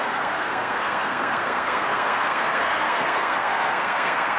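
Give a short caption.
New York City subway train crossing the Williamsburg Bridge, its wheels running loudly on the rails of the steel bridge deck as it approaches and passes beneath.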